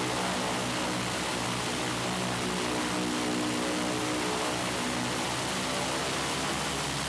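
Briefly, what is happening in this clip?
Shvetsov ASh-82T fourteen-cylinder twin-row radial aero engine on an Ilyushin Il-14T running steadily on the ground during an engine run.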